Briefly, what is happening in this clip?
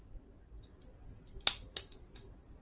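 Hands handling a small plastic switch part and its wires from a disassembled cordless drill: faint ticks.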